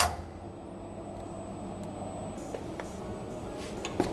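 A sharp metal clack as a Starrett 98-6 machinist level is set down on a steel mill table, then a steady low hum with a few faint ticks and another knock near the end.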